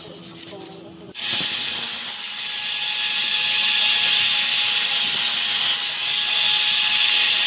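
About a second in, an angle grinder starts loud and runs steadily, its disc grinding the edge of a spring-steel cleaver blade with a steady high hiss over a constant whine.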